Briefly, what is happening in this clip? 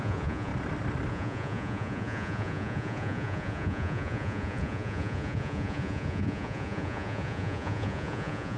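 5.7 L V8 gas engine of a Dodge Ram 2500HD pickup running steadily.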